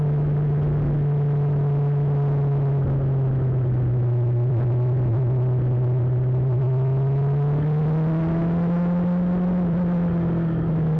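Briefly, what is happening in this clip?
Motorcycle engine running steadily on the road, loud and close, its pitch sinking and climbing slowly as the throttle eases and opens through the bends.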